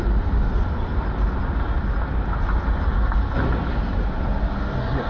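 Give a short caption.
Steady in-car driving noise picked up by a dashcam: a low rumble of engine and tyres on a wet road.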